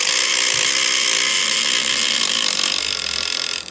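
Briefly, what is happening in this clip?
Small electric cooling fan running at speed, a steady whirring rush with several steady tones in it.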